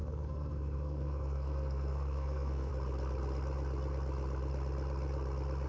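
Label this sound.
car engine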